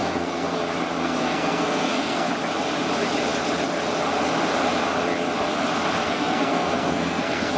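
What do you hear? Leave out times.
Pilatus PC-12's Pratt & Whitney PT6A turboprop running steadily with the propeller turning: an even engine and propeller drone that holds the same pitch throughout.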